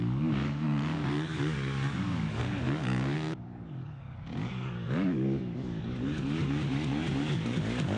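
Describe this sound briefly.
Motocross bike engine revving hard and backing off over and over as it is ridden around a dirt track, its pitch climbing and dropping with each run between corners and jumps.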